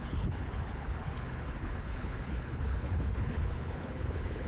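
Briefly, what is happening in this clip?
Low drone of two distant helicopters approaching, with wind buffeting the microphone.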